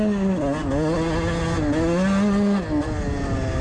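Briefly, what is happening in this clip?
Two-stroke dirt bike engine under hard throttle in soft sand, its note rising and falling again and again as the rider works the throttle and gears.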